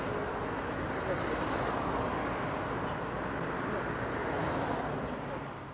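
Steady rush of motorway traffic passing at speed, fading out about five and a half seconds in.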